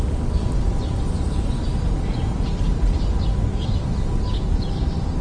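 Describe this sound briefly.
Small birds chirping in many short, quick calls over a steady low rumble, with a faint steady tone behind.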